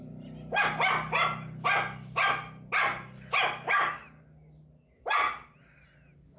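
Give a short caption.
Miniature pinscher puppy barking at a cat in short, sharp bursts of two or three barks.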